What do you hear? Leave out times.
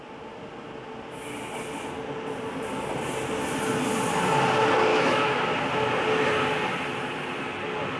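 Taiwan Railways Tze-Chiang express train running into an underground station platform.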